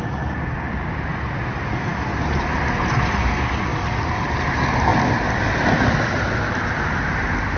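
Steady rush of road traffic on a wide multi-lane street, swelling a little through the middle as vehicles go by.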